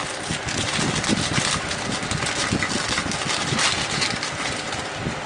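Plastic courier mailer being torn open and crumpled by hand, and a bubble-wrapped box pulled out: a continuous irregular crackling and rustling of plastic.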